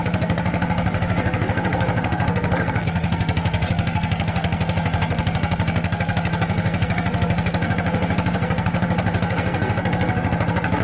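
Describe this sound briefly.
Kubota two-wheel hand tractor's single-cylinder diesel engine running steadily under load while ploughing a flooded rice paddy.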